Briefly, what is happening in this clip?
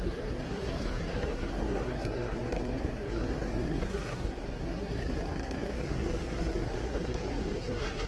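Go-kart engine heard close up from on board, running hard under way, its note rising and falling over and over as the kart speeds up and slows.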